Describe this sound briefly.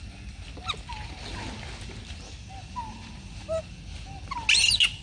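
Young long-tailed macaques calling: a few faint short chirps.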